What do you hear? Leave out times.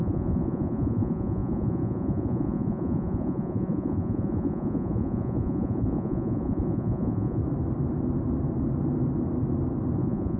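Steady in-cabin noise of a Boeing 737 MAX 8 during descent: an even low roar of airflow and its CFM LEAP-1B engines heard from inside the passenger cabin.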